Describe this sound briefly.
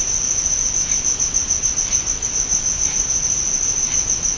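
A faint, steady high-pitched trill from a cricket, over otherwise near-silent room tone, with a few faint clicks.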